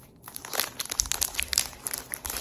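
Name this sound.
plastic wrap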